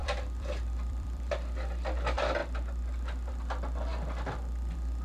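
Kitchen containers and utensils being handled: a scattered run of light clicks and knocks, the loudest about two seconds in, over a steady low hum.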